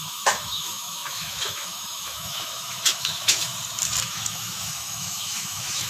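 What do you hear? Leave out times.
Steady hissing with many small scattered crackles and clicks from a steel pot of layered rice and chicken gravy biryani steaming on the stove.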